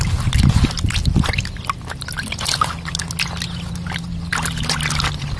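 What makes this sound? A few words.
water splashing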